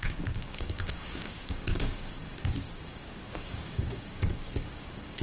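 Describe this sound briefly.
Typing on a computer keyboard.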